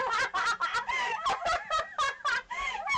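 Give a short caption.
Young women laughing loudly in quick, choppy bursts, mixed with excited talk.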